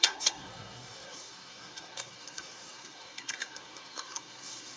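An egg knocked twice sharply against a terracotta clay bowl to crack the shell, followed by a scatter of lighter clicks as the shell is broken open by hand.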